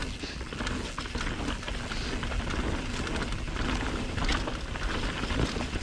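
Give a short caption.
Wind rushing over the microphone and tyres rolling over packed dirt as a Yeti mountain bike descends a singletrack at speed, a steady rushing noise broken by a few short knocks as the bike goes over bumps.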